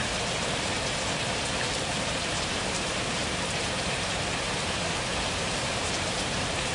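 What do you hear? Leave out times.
Steady rainfall: an even hiss of rain falling on surfaces, with a few louder single drops ticking now and then.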